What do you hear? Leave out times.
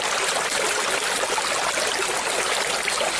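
Steady rushing hiss of flowing water, like a stream, even throughout, with almost no low end.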